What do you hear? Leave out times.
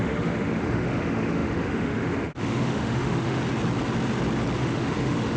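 A 1929 Ford Tri-Motor's nine-cylinder Pratt & Whitney radial engines droning steadily in cruising flight, heard inside the cabin. A few momentary dropouts briefly break the sound.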